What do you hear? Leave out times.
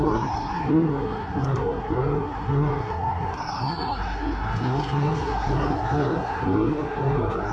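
A car doing donuts: its tires squeal in one long, unbroken screech while the engine note rises and falls over and over.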